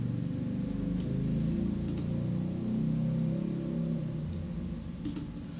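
A few faint computer mouse clicks over a low background hum.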